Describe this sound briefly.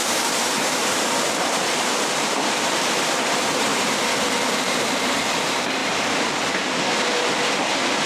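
A TGV Duplex high-speed trainset rolls slowly past at a platform on arrival: a steady rush of rolling and running noise with a faint held hum.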